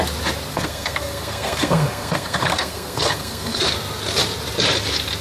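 Honeybees buzzing around an opened hive cavity, with single bees passing close in brief humming sweeps. An irregular run of sharp clicks comes through as well, the loudest about two and a half seconds in.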